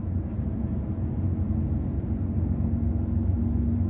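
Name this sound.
bus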